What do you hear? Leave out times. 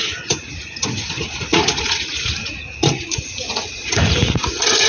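Cluster beans (gwar phali) being washed by hand in water in a steel bucket: irregular splashing and sloshing.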